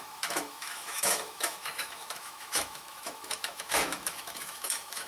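A handful of separate clicks and knocks as an A2091 SCSI controller card is handled and pushed into an Amiga 2000's expansion slot. The loudest knock comes about four seconds in.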